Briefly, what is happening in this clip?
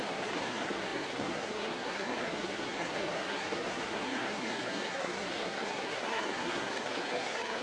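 Wright R-3350 18-cylinder radial engines of a Lockheed Super Constellation running steadily after start-up, a continuous engine and propeller roar.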